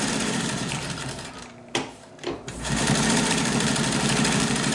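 Vintage Pfaff 138 industrial sewing machine, driven by a clutch motor, stitching a zigzag seam with a rapid rattle of stitches. About two seconds in it stops briefly with a click, then starts again and runs louder.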